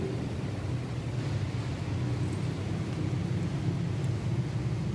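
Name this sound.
traffic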